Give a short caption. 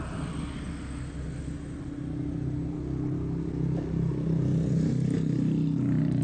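Perodua Kancil idling with a quiet exhaust through its newly replaced rear muffler, heard from behind the car.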